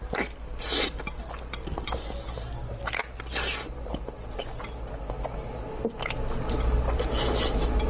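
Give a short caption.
A person slurping up spicy instant noodles and chewing them, with irregular wet sucking and mouth noises.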